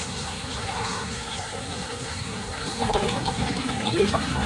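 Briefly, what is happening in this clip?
Water running and splashing, with small clicks and knocks throughout.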